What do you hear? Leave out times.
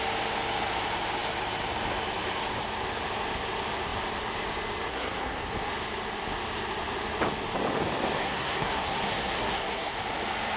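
Claas Lexion combine harvester running steadily under load while cutting and threshing sunflowers, its engine and machinery giving a constant noise with a steady hum.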